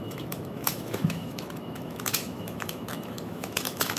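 Light irregular clicks and taps of diamond painting work: small resin drills being picked up and pressed onto the sticky canvas with a drill pen, a dozen or so scattered clicks.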